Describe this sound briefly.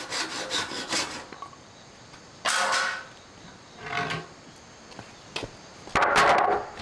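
Handsaw cutting into wooden boards in quick, even back-and-forth strokes, in several runs broken by short pauses.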